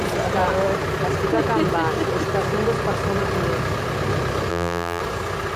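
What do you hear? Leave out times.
Open-top jeep's engine running steadily as it drives along a dirt track, a low rumble throughout.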